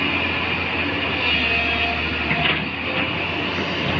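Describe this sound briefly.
Diesel engine of a tracked hydraulic excavator (JCB NXT) running steadily under load, together with the tipper truck's engine, as the bucket scrapes soil out of the truck's raised steel body. Brief louder scraping sounds rise out of the steady mechanical noise.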